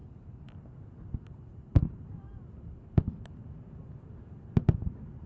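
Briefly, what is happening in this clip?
Distant fireworks booming.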